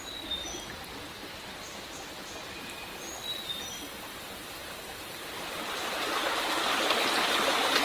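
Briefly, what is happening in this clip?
Small forest stream running over rocks.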